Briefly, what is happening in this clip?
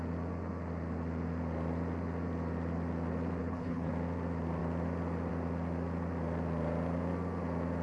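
New Holland T7030 tractor's six-cylinder turbo diesel running steadily under ploughing load, heard close to its exhaust stack.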